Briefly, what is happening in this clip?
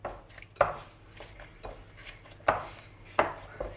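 Hands kneading soft cookie dough in a glass bowl.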